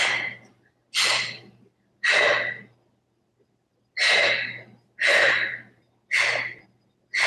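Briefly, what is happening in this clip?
A woman breathing hard from exertion.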